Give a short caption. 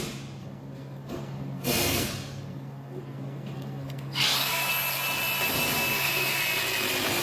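Cordless Milwaukee M18 compact cut-off tool cutting through a steel bar with a high whine. Two short bursts come first.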